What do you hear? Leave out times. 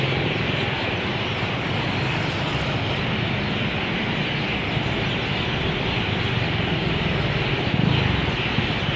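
Outdoor street ambience: a steady hiss over the low rumble of road traffic that swells as vehicles pass.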